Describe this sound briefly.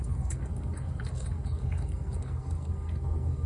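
A tabby cat chewing wet chicken, with many small, irregular clicks and smacks over a steady low background rumble.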